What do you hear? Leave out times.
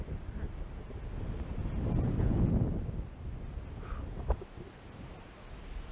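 Airflow from a paraglider flight rushing over a camera microphone as steady wind noise.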